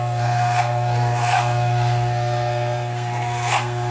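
Corded Wahl electric hair clippers buzzing steadily with a low hum, with a few short rasping swishes as the blades are run up through the hair at the nape of the neck.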